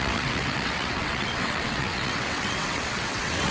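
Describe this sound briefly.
Small waves breaking on a sandy beach.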